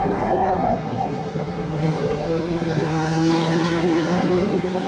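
Race car engines running at high revs, several held tones at once, with one car coming closer and louder about three and a half seconds in.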